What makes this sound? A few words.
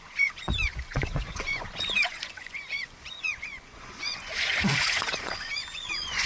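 oars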